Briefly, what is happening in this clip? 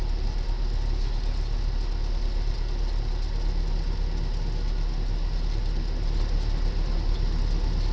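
Cessna 172 Skyhawk's piston engine and propeller droning steadily, heard from inside the cabin on approach to land.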